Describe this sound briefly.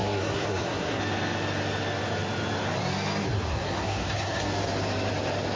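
Henry Extra canister vacuum cleaner running, its floor head pushed back and forth through a deep shag rug. The motor's pitch rises and falls with each stroke, over a steady low hum, with a few sharp clicks along the way.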